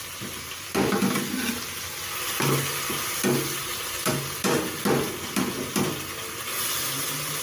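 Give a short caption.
Pork and scallions sizzling in a frying pan, with a metal spatula scraping and knocking against the pan as it stirs.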